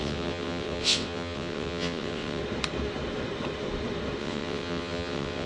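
A few light clicks and taps as small metal parts of a model oscillating steam engine are handled and fitted, the clearest about a second in, over a steady low background rumble.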